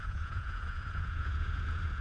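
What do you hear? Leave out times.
Wind buffeting the microphone of a pole-mounted action camera during a snowboard run down a groomed piste: a low rumble that swells and eases, with a steady high whistle-like hum throughout and the hiss of the board on the snow.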